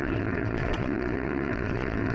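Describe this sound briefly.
Steady wind rushing over the microphone of a camera riding on a moving bicycle.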